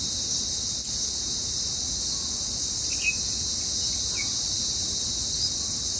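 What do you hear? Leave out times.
Steady, high-pitched insect chorus, the loudest sound throughout, with short bird chirps scattered over it.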